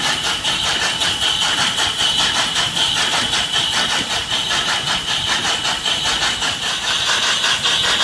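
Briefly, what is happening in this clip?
Worthington Simpson steam-driven reciprocating boiler feed pump running fast, at emergency speed, after a major rebuild.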